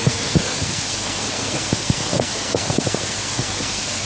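Microphone handling noise: irregular low knocks and thumps as a microphone is fiddled with on its table stand, with a quick cluster of sharper knocks between two and three seconds in.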